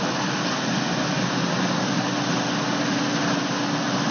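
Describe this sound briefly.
Royal Navy Sea King rescue helicopter running on the ground: a steady turbine engine noise, held for an engine test after a repair to its No. 2 engine.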